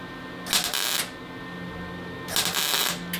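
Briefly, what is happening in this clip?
Wire-feed (MIG) welder striking a series of short tack welds on sheet steel.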